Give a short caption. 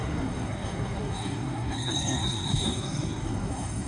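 A Nagasaki Electric Tramway streetcar approaching on street track: a steady low rumble.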